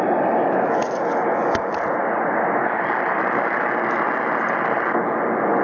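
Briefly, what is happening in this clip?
Steady hiss and static from a portable radio's speaker on the AM band.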